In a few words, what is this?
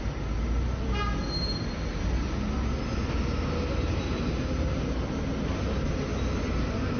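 city noise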